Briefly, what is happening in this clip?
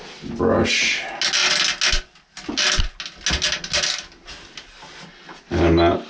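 Talking mixed with the rattle of shelled corn kernels being poured into the hopper of a grain moisture tester, and short clicks as the sample is handled.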